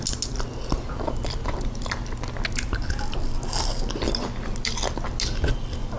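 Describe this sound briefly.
A person chewing and gnawing meat off a chicken wing bone, close to a clip-on microphone: irregular small clicks of eating all through.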